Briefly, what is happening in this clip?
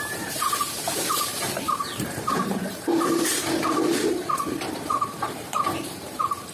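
Eating by hand: fingers mixing rice and curry on a plate, and chewing, in irregular soft bursts.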